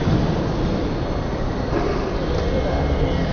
bangalor, karnataka, airport, custom hall
waiting in a row of passengers for passport and custom contraol at bangalor airport. a huge wide and high hall filled with voices of the traveller and the chirps of a group of small local birds
international ambiences and topographic field recordings